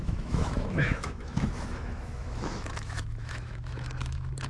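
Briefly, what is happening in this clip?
Plastic flatbed tarp rustling and crinkling as it is handled, with footsteps and light clicks of tarp hooks and strap hardware.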